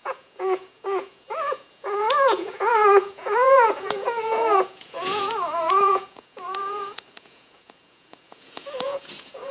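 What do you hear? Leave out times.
Four-day-old Dalmatian puppies whimpering and squealing.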